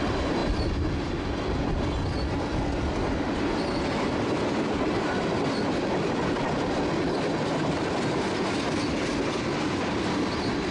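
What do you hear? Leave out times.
Railroad cars of a train rolling steadily past: a continuous, loud noise of steel wheels running on the rails.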